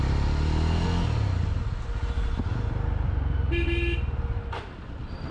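Yezdi motorcycle's single-cylinder engine running on the ride, with a short vehicle horn toot about three and a half seconds in.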